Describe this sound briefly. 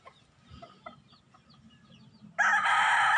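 Gamefowl roosters crowing in their pens.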